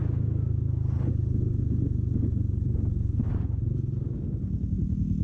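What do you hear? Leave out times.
Motorcycle engine running steadily while ridden at speed.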